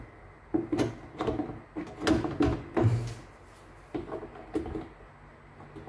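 Irregular plastic knocks and clicks from the bread maker's plastic control-panel housing being pushed and pried into place against its metal body.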